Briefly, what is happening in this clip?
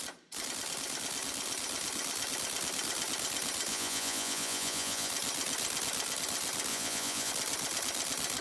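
1-inch-drive impact wrench on the yoke nut of a truck's power divider input.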